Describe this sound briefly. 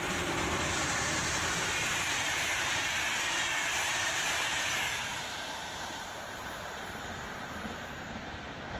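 Finnish VR InterCity 54 train (Sr2 electric locomotive with double-deck coaches) passing through the station at speed without stopping.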